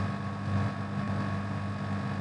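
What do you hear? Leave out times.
A steady low hum with a light hiss behind it, unchanging throughout, with no speech.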